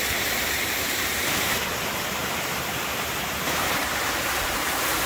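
Steady rushing of a fast-flowing stream spilling over small waterfalls.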